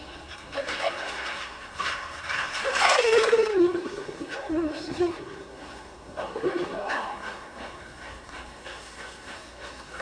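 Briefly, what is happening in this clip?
A woman's voice giving high, excited calls.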